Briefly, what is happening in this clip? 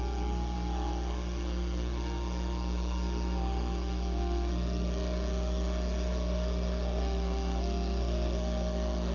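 Steady electrical mains hum.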